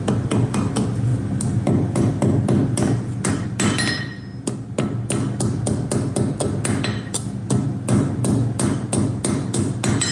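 Blacksmith's hand hammer striking hot iron on a steel anvil: steady forging blows, about three a second, with a short lull a little past the middle. A few blows leave the anvil ringing.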